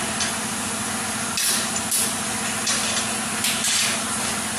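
Compressed air hissing in several short bursts as the hand-lever pneumatic valve of a model three-way tipper trailer is worked, over a steady low hum and a constant hiss.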